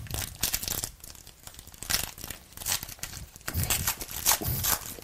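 Foil trading-card pack being torn open by hand: a faint run of crackling rips and crinkles of the foil wrapper.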